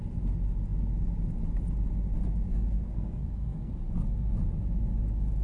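Car driving slowly, heard from inside the cabin: a steady low rumble of engine and tyres rolling over paving stones.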